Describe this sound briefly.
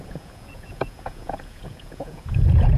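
Scuba diver's exhaled regulator bubbles heard underwater.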